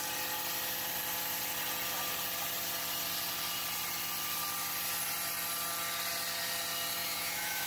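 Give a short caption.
Horizontal band resaw running, with a steady machine hum carrying several steady tones as a board is fed on its conveyor under the pressure rollers.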